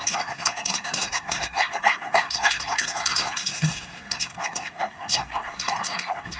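A wire whisk stirring boiling sugar syrup in a Granitestone saucepan. Its tines click and scrape against the pan in quick uneven strokes over the bubbling of the syrup.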